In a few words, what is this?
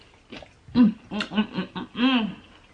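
woman's voice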